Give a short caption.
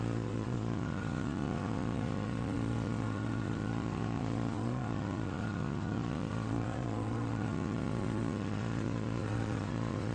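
Can-Am Outlander 850 XMR ATV's V-twin engine running under load at a fairly steady pitch, with small dips and rises in revs.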